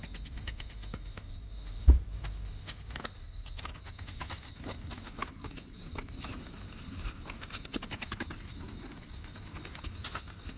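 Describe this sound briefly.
Rustling and rapid clicking from a cabin tent's fabric and door panel being handled, with footsteps in dry fallen leaves.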